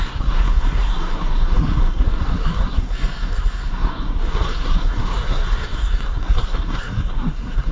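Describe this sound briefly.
Wind rushing and buffeting over the microphone during a fast ski descent, with the skis scraping and carving on snow. The rush swells and dips unevenly throughout.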